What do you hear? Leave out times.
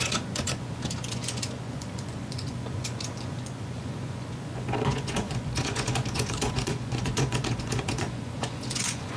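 Small Phillips screwdriver driving screws into a laptop battery, making quick runs of small clicks in three spells, one for each screw being refitted.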